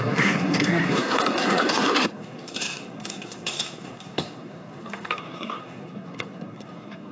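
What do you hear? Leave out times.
Scattered clicks and knocks of hard plastic and metal being handled, including a one-handed bar clamp being squeezed and adjusted.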